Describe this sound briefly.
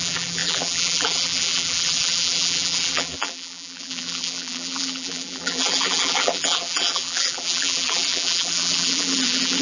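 Wide rice noodles and egg sizzling in hot oil in a wok, stirred and scraped with a metal spatula, with frequent sharp scrapes of the spatula on the pan.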